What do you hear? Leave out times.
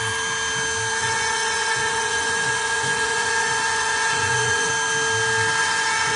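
Home-built CNC router's spindle running with a steady high whine as its bit cuts into a wooden board.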